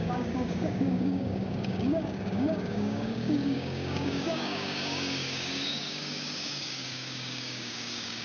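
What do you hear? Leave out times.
Mad Max Stage 5 pulling tractor's engine revved up at the line.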